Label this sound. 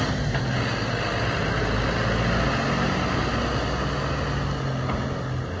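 truck engine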